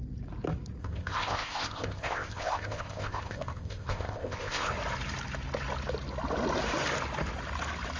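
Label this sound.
gold panning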